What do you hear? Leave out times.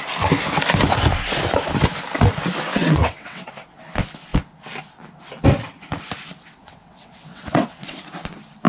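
A cardboard product box handled by hands in nitrile gloves.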